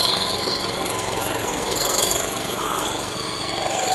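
Weibang petrol rotary lawn mower engine running steadily under load while it cuts long, wet grass and leaves.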